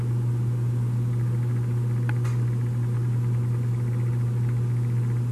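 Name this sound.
hum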